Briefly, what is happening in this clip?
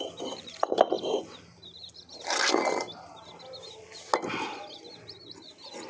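Fired clay bricks being set and shifted by hand, knocking and scraping against one another and the brick floor in irregular clacks. Small birds chirp faintly in the background.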